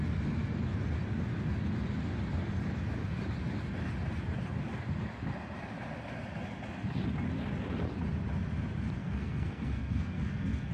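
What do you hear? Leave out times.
A CSX manifest freight train's cars rolling past close by, a loud, steady noise of steel wheels running on the rails.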